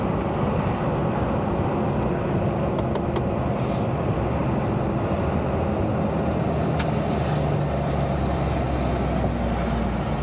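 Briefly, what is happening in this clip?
Mercedes Actros lorry's diesel engine running steadily as heard inside the cab, with road noise.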